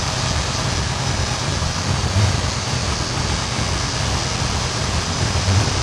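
Electric tattoo machine buzzing steadily as it works ink into skin, over a constant hiss.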